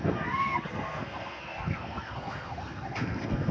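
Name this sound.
siren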